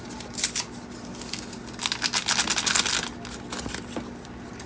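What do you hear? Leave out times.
Small handling sounds while sweetening an iced coffee: a few sharp clicks.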